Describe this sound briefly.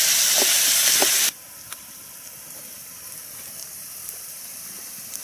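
Onion and carrot sizzling in a frying pan on a camping gas stove.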